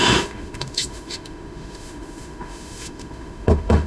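Trading cards and clear plastic card holders being handled: a short sliding rustle at the start, a few faint ticks, then two sharp plastic clacks in quick succession near the end.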